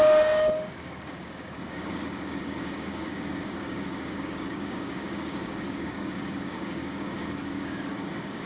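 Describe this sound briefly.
On board a 1999 NovaBus RTS transit bus with a Cummins ISC diesel and ZF Ecomat six-speed automatic.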